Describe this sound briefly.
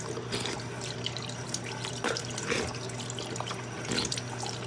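Bathroom sink tap running into the basin.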